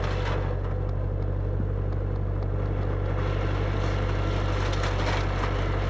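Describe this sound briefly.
Tractor engine running steadily, driving a vineyard trellising machine through the vine rows, with light clicks and a hiss on top at times. The sound changes abruptly several times.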